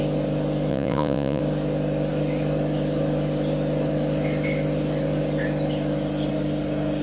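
Steady low electrical hum with several even overtones, from aquarium equipment running by the tank, with a few faint ticks.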